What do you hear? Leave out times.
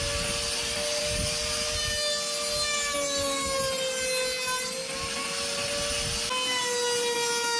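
X-Carve CNC router carving wood: a steady high spindle whine.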